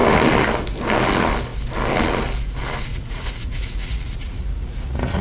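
Hands squeezing and crumbling pressed cornstarch blocks topped with baking soda: the packed powder crunches and squeaks as it is compressed, in a series of squeezes about a second apart.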